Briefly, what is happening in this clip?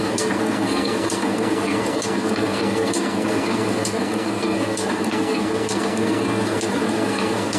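Metal shaper running, its ram stroking back and forth as the tool takes light cuts across a metal block held in a vise. A steady mechanical hum with a sharp click at each stroke, evenly spaced throughout.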